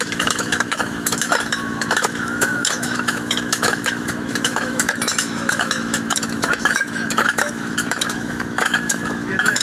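Several metal hand hoes chopping into dry, stony soil, an irregular run of sharp knocks and scrapes from more than one worker at once. A steady engine-like drone runs underneath.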